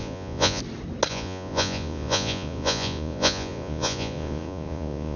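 Sig Sauer Air P320 X-Carry CO2 blowback 4.5 mm BB pistol firing eight sharp shots in steady succession, about two a second.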